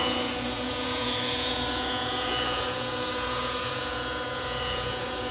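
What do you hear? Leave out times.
Nitro-powered radio-controlled helicopter in flight: a steady, high engine whine with rotor noise that holds nearly the same pitch throughout.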